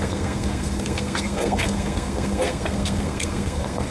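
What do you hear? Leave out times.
A person eating braised fish with chopsticks close to the microphone: scattered small clicks and smacks of chewing and picking at the fish, over a steady low hum.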